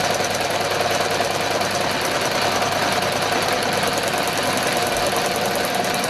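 Domestic electric sewing machine running at a steady high speed during free-motion stitching: a rapid, even chatter of needle strokes over a constant motor hum.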